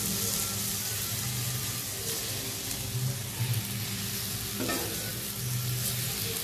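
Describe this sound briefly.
Boiled elephant foot yam pieces frying in mustard oil in a metal kadai over low-medium heat: a steady sizzle with a flat spatula scraping and stirring them around the pan.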